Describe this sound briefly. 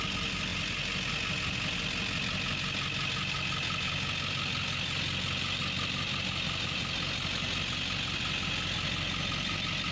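Ford 7.3L Powerstroke V8 turbo diesel idling steadily.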